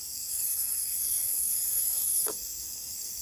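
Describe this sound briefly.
A glass cutter scoring a pane of glass along a metal straightedge.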